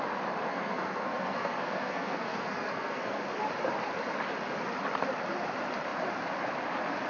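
Steady rush of stream water flowing over rocks.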